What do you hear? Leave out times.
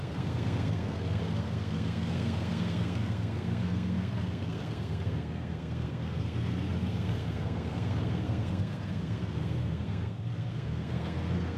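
Many demolition derby car engines running and revving hard together, pitches rising and falling as the drivers gun them. A few sharp crunches of cars ramming each other come through.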